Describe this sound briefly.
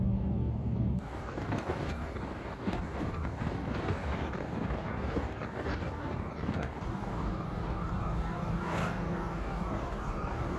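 Steady in-cab drone of a truck driving at highway speed, a low engine hum under road noise.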